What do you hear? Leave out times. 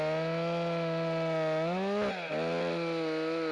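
Holzfforma G366 two-stroke chainsaw, a copy of the Stihl MS361 with its revs raised to match the original Stihl's, cutting through a log at full throttle. Its pitch dips and recovers as the chain loads in the wood.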